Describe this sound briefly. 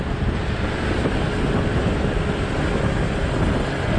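Onboard sound of a Yamaha 125Z running a two-stroke Kawasaki Ninja R engine, ridden at speed, with steady engine noise and wind rushing over the microphone.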